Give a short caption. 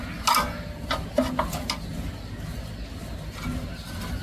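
Scattered metallic clicks and clinks of tools and parts being handled on a walk-behind tractor's single-cylinder engine, a few sharp knocks at a time, over a low steady rumble.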